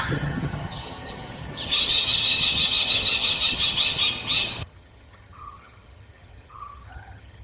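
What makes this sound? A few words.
crow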